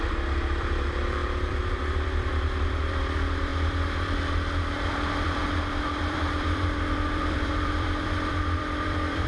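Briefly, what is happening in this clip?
Go-kart engine heard from the kart itself, its pitch climbing slowly along a straight.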